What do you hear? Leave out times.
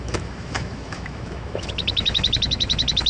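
Guanaco alarm call.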